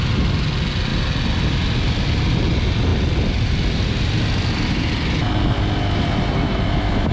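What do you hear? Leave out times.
Motorcycles riding along a road: wind rushes over the microphone while the engines run underneath.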